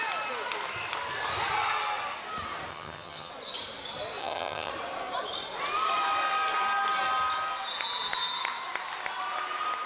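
Basketball game in a gym: a ball bouncing on the court amid spectators' voices and sustained shouts, echoing in the hall.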